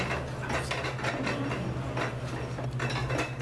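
Spinning fishing reel being cranked to wind line onto its spool: the gears run with a rhythmic clicking, a few clicks a second, over a steady low hum.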